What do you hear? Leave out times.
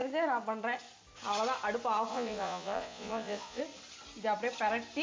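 Egg frying in oil in a pan and being stirred, with a steady sizzle. Louder wavering pitched tones run over it.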